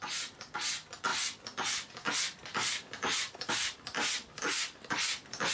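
Trigger spray bottle of soapy water pumped over and over, a short hissing spritz about twice a second, wetting a car body panel for a wet-applied vinyl stripe.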